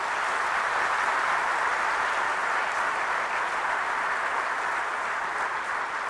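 Large audience applauding, a steady round of clapping.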